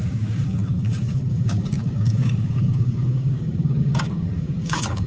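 A steady low engine-like rumble, with a few sharp plastic knocks and clicks near the end.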